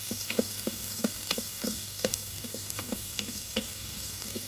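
Diced onions and garlic sizzling in melted butter in an electric pressure cooker's inner pot, with a wooden spoon stirring and knocking against the pot about three times a second over a steady hiss.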